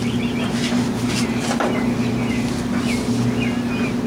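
Steady low hum with small birds chirping now and then in the background, and a light click a little under two seconds in.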